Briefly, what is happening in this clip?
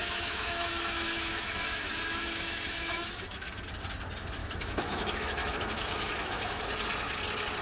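Steam-powered portable sawmill running, the saw in a cut with a steady whine over a loud hiss.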